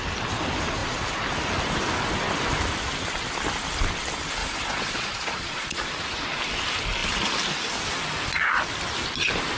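Coconut milk cooking in a wok, a steady bubbling sizzle as it is cooked down until it starts to release its oil, with a few short clicks, the loudest about eight and a half seconds in.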